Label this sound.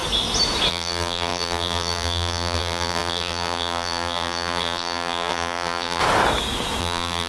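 blowing on fire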